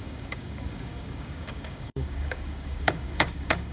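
Light metallic clicks and taps from handling multipoint lock hardware on an aluminium window frame, with three sharp clicks in quick succession in the second half.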